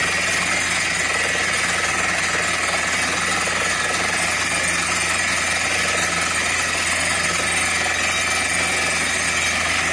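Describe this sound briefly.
Truck-mounted borewell rig drilling with its compressed-air down-the-hole hammer: a steady, loud machine noise of hammering drill, compressor and engine, while water is blown up out of the bore.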